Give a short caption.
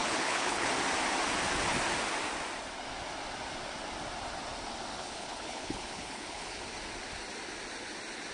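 A small mountain waterfall pouring over rock into its pool: a steady rush of water noise.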